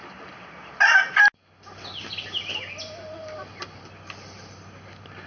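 A loud chicken squawk, about half a second long with two peaks, that cuts off abruptly about a second in. Afterwards only faint small-bird chirps and a low steady hum remain.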